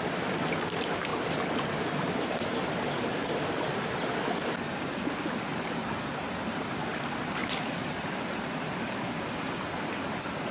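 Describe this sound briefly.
Shallow forest stream running steadily, with scattered small splashes and knocks of hands working in the water.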